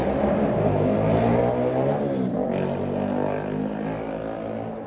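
A road vehicle's engine running close by, its pitch shifting as it moves, then easing off slightly over the last couple of seconds.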